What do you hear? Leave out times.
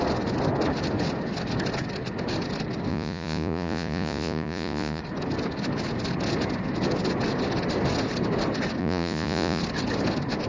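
Bicycle riding along a dirt forest trail, picked up by a bike-mounted camera: a steady rushing noise with constant small rattles and knocks from the bumpy ground.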